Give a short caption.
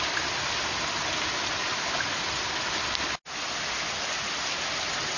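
Steady rain falling.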